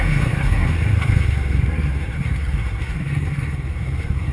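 Polaris RZR XP 1000 side-by-side's engine running steadily while driving through sand, heard from inside the open cab. It eases off slightly toward the end.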